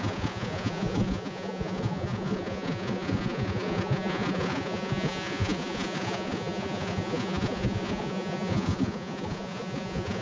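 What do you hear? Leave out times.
Ocean surf breaking and washing up a sandy beach, with gusty wind buffeting the microphone in uneven low rumbles.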